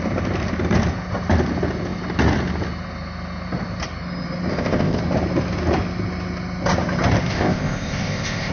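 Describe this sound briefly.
Rear-loading refuse truck with Terberg OmniDEL bin lifters running as wheelie bins are raised and tipped into its Heil Powerlink hopper: a steady mechanical hum from the truck, broken a few times, under repeated knocks and bangs of the plastic bins against the lifter and body.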